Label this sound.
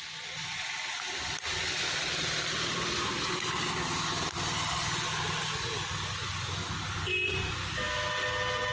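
road traffic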